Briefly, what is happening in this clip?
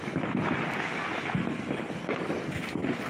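Firecrackers and fireworks going off across the city: a continuous crackle of many overlapping bangs and pops.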